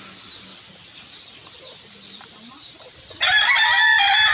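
A rooster crowing once near the end, one long call after a few quiet seconds.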